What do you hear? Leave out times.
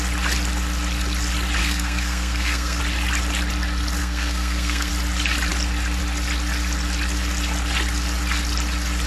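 Steady trickle of water from the pool and spa over a low electrical hum, with faint scattered ticks.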